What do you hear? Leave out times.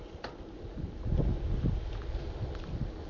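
Wind buffeting the microphone of a bicycle-mounted camera while riding, an uneven low rumble.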